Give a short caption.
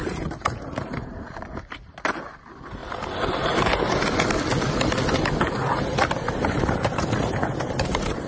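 Skateboard wheels rolling on a concrete sidewalk.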